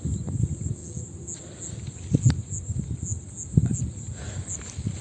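Insects chirping in a steady, evenly pulsed high trill, over low rustling and two sharper knocks about two and a half and four seconds in.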